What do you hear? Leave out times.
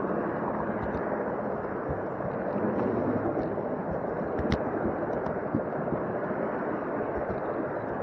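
Steady rolling rumble of a model train running on its track, heard close up from a camera riding on a flat wagon, with a few sharp clicks along the way. A murmur of voices may be mixed in underneath.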